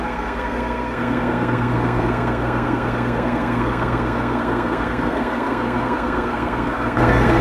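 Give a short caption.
Electric ice cream maker running, its motor turning the paddle through the strawberry ice cream base as it churns and thickens: a steady mechanical hum.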